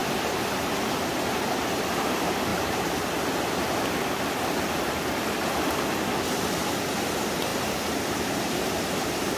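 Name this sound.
river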